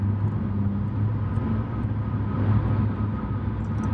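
Steady road and engine noise heard inside a car's cabin while driving on the highway: a low, even hum under tyre rumble.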